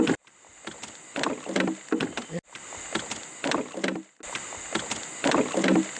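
Knocks and clatter on the hull of a wooden dugout canoe as a fishing line is hauled in by hand, over a steady high insect drone. The sound cuts out abruptly a few times.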